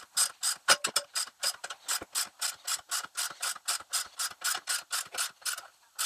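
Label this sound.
ratchet wrench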